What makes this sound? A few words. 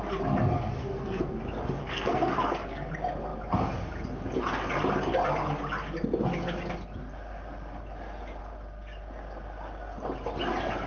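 water splashing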